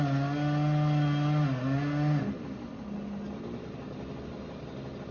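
Chainsaw heard from inside the house, running at steady high revs with a brief dip in pitch, then coming off the throttle about two and a half seconds in, leaving only a faint low engine hum.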